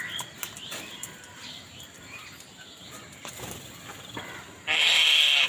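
House crows at a feeding bowl: faint calls and small pecking clicks, then about four and a half seconds in one loud, harsh caw close by, lasting under a second.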